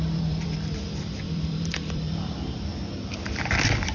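Kinder Joy plastic egg capsules handled in a glass bowl: a single light click about two seconds in, then a cluster of knocks and rustles near the end, the loudest part. A low steady hum runs beneath.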